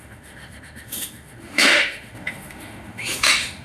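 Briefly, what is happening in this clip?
Metal scooter engine parts and hand tools clinking and knocking together as a Honda Dio 110 engine's aluminium crankcase is assembled by hand: scattered sharp clanks, about eight in all, over a low steady hum.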